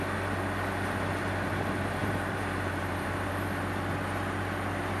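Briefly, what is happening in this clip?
Truck-mounted borehole drilling rig and its air compressor running steadily with a deep, even hum, mixed with the rush of air-lifted water gushing out of the borehole.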